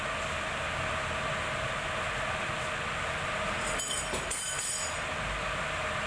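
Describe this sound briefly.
Steady hum and hiss of running machine-shop machinery.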